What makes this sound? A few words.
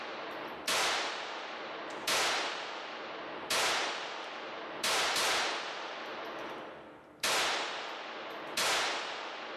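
pistol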